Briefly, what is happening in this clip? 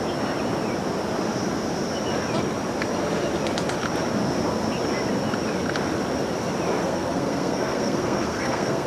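Steady, high-pitched insect drone over a faint outdoor hiss, with a few faint, scattered ticks and short chirps.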